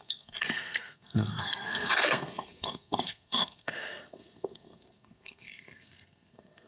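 Wet, squelchy handling sounds of a bulb-type antifreeze hydrometer as its rubber bulb is squeezed and coolant goes back into a mug: a cluster of small clicks and rustles, with a short loud noisy burst about two seconds in, then quiet.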